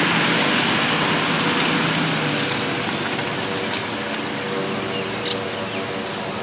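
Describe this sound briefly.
Pickup truck driving away across a tilled field: engine hum and tyre rumble over loose soil, fading as it goes.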